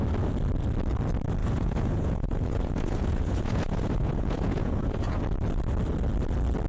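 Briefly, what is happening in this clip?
Loud, steady rush of wind on the microphone and rumbling running gear of an Arrow Dynamics suspended roller coaster train in motion, heard from a rider's seat.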